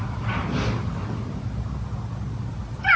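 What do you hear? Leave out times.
Domestic cat meowing.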